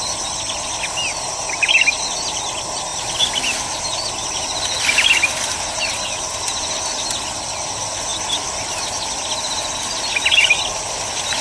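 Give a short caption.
Steady, high-pitched trilling of an insect chorus.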